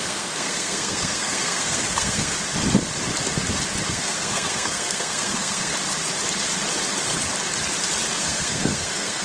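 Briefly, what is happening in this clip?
Steady splashing of water pouring from a pool's stainless-steel waterfall spout onto the water surface, with a few brief low rumbles of wind on the microphone.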